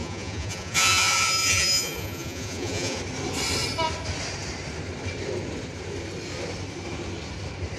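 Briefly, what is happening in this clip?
Long freight train of open-top wagons rolling past steadily, its wheels rumbling on the rails.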